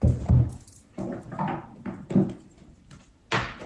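A few knocks and thuds of objects being handled and set down, two close together near the start and a sharper one near the end, with faint rummaging between them: someone searching for a tarot card deck.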